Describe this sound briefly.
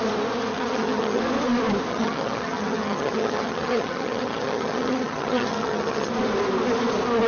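Many honey bees buzzing around their hives, a loud, steady drone of wingbeats that rises and falls slightly without a break.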